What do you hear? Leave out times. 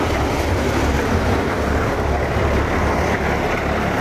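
Tractor-driven thresher running steadily, with the tractor's engine under it: a continuous dense mechanical rattle as crop is fed through and straw is blown out.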